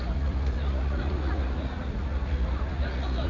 Ketagalan Boulevard - Protest
Protest against the government, A noncommissioned officer's death, Sony PCM D50 + Soundman OKM II